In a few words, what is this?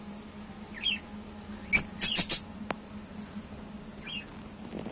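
lovebird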